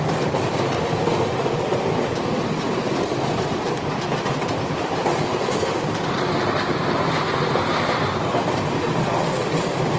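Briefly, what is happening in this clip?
A train running along its track, a steady, even running noise of wheels on rails.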